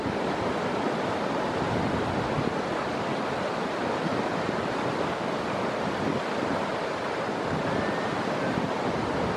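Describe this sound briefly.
Whitewater rapids rushing over and around boulders, a loud, steady wash of churning water.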